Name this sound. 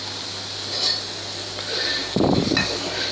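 ladle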